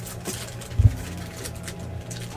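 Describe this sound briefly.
Trading card packs being opened and sorted by hand: foil wrappers crinkling and tearing and cards sliding against each other, with a few sharp knocks on the table.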